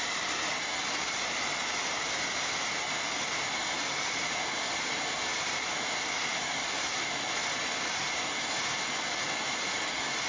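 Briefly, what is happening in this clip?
Hand-held hair dryer running on high, blowing on a wet watercolour painting to dry the paint: a steady rush of air with a constant high whine.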